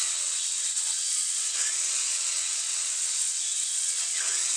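Kobalt sliding compound miter saw running and cutting through a pine board, a steady loud whine of blade and wood.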